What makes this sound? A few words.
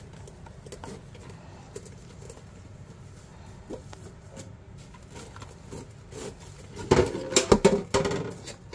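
pot scrubbing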